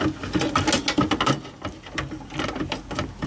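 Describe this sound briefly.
Cables and plastic connectors being handled and unplugged inside an HP ProLiant MicroServer's metal case: an irregular run of small clicks and knocks over the rubbing of braided cable sleeving.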